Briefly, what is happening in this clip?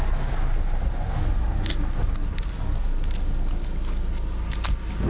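Car driving, heard from inside the cabin: a steady low rumble of engine and road noise, with scattered sharp clicks and ticks.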